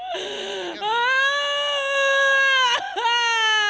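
A woman wailing through a handheld microphone. A ragged sobbing breath comes first, then one long, high, held cry lasting about two seconds, and a second cry begins shortly after three seconds.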